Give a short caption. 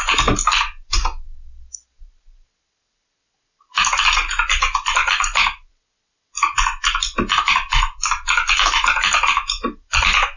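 Typing on a computer keyboard in six quick bursts of rapid key clicks.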